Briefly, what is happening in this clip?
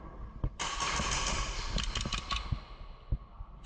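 Heavy breathing through a gas mask.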